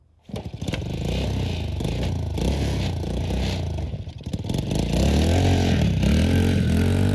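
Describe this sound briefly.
Riding lawn mower powered by a 109 cc single-cylinder dirt bike engine, driving past.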